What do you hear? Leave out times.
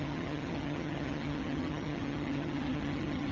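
Steady mechanical hum: a constant low drone over an even hiss, like a motor or fan running, with no change in level.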